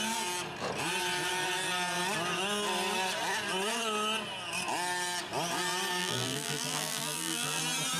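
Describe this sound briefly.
Several 1/5-scale gas RC trucks' small two-stroke engines racing, overlapping, each rising and falling in pitch as the throttle comes on and off.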